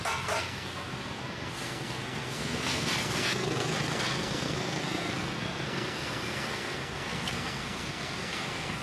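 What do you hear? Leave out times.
Steady street traffic noise, with a few sharp clinks and clatters of stainless steel bowls being stacked into a plastic basin.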